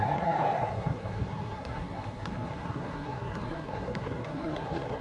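HO-scale model train's whistle, a chord of several steady tones, cutting off about a second in. After it, a steady low rumble of small wheels rolling on model track with light clicks.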